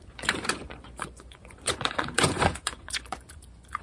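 Person chewing peanut-butter-cup-drizzled popcorn, a run of irregular crisp crunches and crackles.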